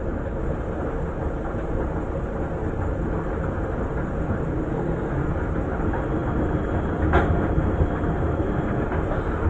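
Beko front-loading washing machine running a wash, its drum turning the laundry with a steady low rumble. There is a single sharp knock about seven seconds in.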